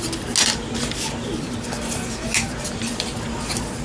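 Wooden jumbo craft sticks being handled and set down on a paper-covered table: a few sharp wooden clacks, the loudest about half a second in and others near two and a half and four seconds in.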